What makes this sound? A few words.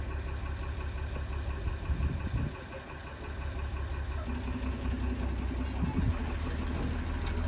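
diesel locomotive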